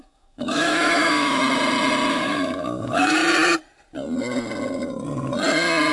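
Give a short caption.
Wild boar calling.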